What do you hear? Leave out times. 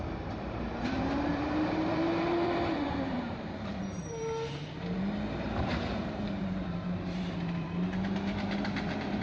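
Diesel engine of an Amrep Octo automated side-loader garbage truck revving up and falling back again and again as it works its hydraulic arm to lift and empty curbside carts, with several sharp knocks from the arm and carts.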